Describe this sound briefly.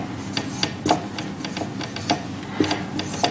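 Whiteboard marker writing on a whiteboard: a faint, irregular series of short taps and strokes.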